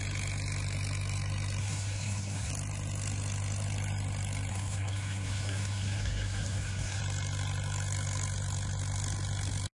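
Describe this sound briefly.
International Harvester T-9 crawler's magneto-fired gasoline engine running steadily under load as the dozer tows a tire drag through snow.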